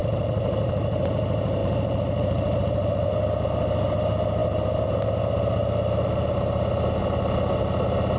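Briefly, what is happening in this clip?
Harley-Davidson Fat Boy Lo's V-twin engine running steadily at a slow riding pace, heard from a camera mounted on the bike.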